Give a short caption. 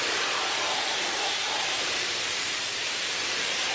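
Gravity-feed air spray gun hissing steadily as it sprays clear coat onto motorcycle body panels, with a few short breaks in the spray. A steady hum runs under it for stretches.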